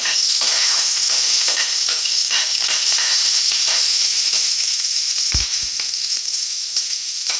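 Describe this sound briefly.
Grated coconut and spices sizzling in hot coconut oil in an aluminium frying pan, with a metal spoon scraping and tapping against the pan as they are stirred.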